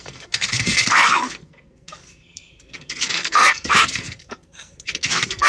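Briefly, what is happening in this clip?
A dog barking in a string of short, loud bursts inside a car, lunging across the dashboard at the moving windshield wipers.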